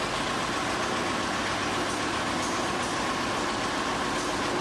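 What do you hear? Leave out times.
Nimbus Junior 2 motor dumper's engine running steadily and loudly.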